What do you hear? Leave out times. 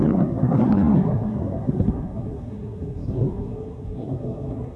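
A thunderclap.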